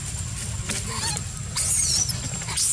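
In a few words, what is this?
monkey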